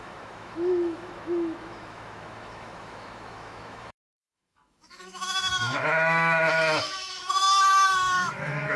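Spectacled owl giving two short, low hoots, then, after a brief gap of silence, sheep bleating loudly three times in long bleats.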